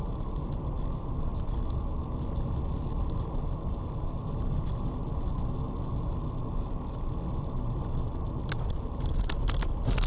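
Steady low rumble of a car driving along a wet road, engine and tyre noise heard from inside the cabin by the dashcam, with several sharp clicks close together near the end.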